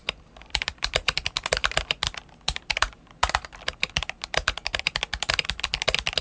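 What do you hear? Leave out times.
Continuous typing on a Tester68 mechanical keyboard fitted with Akko Lavender tactile switches, tuned stabilizers and Drop DCX white-on-black keycaps. It is a fast, dense run of key clacks.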